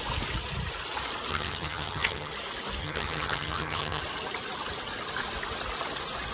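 River water trickling and running over stones, steady, with irregular low gusts of wind buffeting the microphone.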